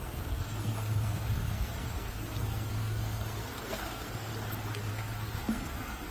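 Stream water running steadily, with a steady low hum underneath.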